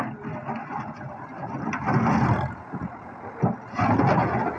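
Russian-made tractor's diesel engine running under load as its front-loader bucket pushes into a pile of broken bricks, with bricks scraping and clattering. It gets louder twice, about two seconds in and again about four seconds in.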